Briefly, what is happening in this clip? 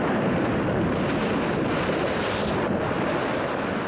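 Steady wind rushing across the microphone.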